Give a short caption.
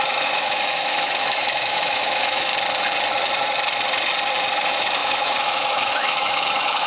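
CNC mill spindle running steadily while a half-inch Cratex rubber-bonded abrasive stick engine-turns swirl patterns into stainless steel sheet.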